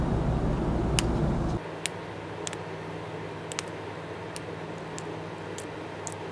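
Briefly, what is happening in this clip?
Plastic cable chain (drag chain) links being snapped open one by one by hand.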